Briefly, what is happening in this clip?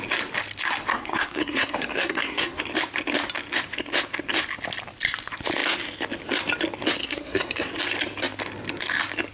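Close-miked eating sounds: a person chewing and crunching food, with many irregular crisp crackles throughout.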